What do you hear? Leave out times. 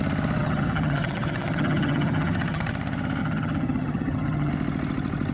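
Single-cylinder diesel engines of two-wheel tractors (power tillers) chugging steadily as they drive across a rice field.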